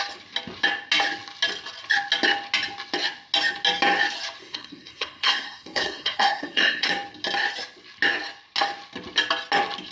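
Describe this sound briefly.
A spatula scrapes and knocks against the bottom and sides of a metal pot as beef pieces, onions, tomatoes and spices are stirred and sautéed, in quick irregular strokes.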